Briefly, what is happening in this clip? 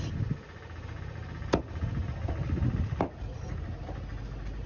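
Large cleaver chopping through spangled emperor fish into a wooden chopping block.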